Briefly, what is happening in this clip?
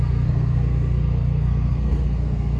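Air-cooled VW Beetle flat-four engine running steadily on the move, heard from inside the cabin with road noise.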